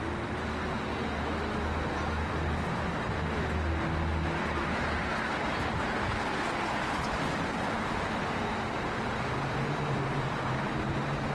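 Road traffic: a steady low engine hum, with a vehicle's passing noise swelling and fading about halfway through.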